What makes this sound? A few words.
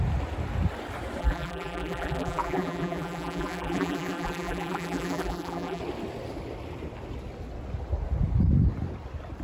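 stream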